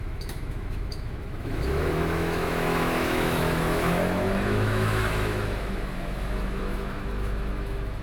Xinsheng Rd., Taitung City - In front of the convenience store
In front of supermarket convenience, Traffic Sound, Moon Festival
there are many people on the road in the evening, Barbecue
7 September 2014, 21:28